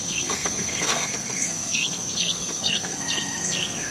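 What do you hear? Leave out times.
Insects trilling in one steady, high-pitched, unbroken tone, with many short, high chirps scattered through it and a few sharp clicks.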